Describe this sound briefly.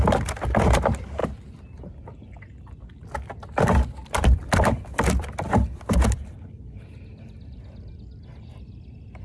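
A muskie thrashing and being handled on a wooden measuring board on a boat deck, making clusters of knocks and slaps.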